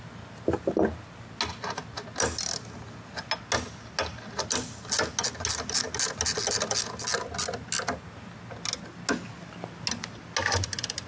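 Sharp metallic clicks and clinks, some single and some in quick irregular runs, from hand tools and metal parts being worked on a canning-line seamer as its guide rail is fitted back in place.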